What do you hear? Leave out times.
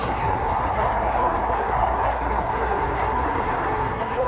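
Passenger train running steadily along the rails: a continuous rumble with a few scattered sharp clicks from the wheels over rail joints.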